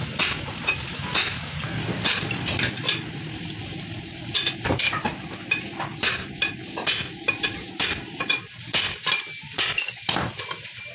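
Hammer striking a steel drift rod held on an auto-rickshaw crankshaft assembly: a run of sharp metal-on-metal blows, a few spaced out at first, then coming two or three a second from about three and a half seconds in.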